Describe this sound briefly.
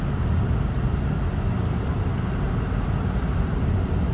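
Road noise inside a moving car's cabin: a steady low rumble from tyres and engine at cruising speed.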